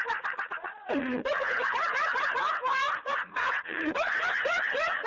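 A person laughing hard in fast, repeated ha's, pausing briefly twice and stopping suddenly near the end.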